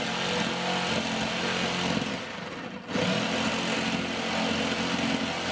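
Skil corded jigsaw running steadily as its blade saws through a ZIP System OSB sheathing panel, a continuous buzzing motor and rasping cut. The sound drops briefly about two and a half seconds in, then carries on.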